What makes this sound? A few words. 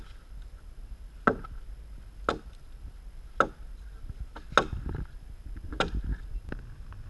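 wood chopping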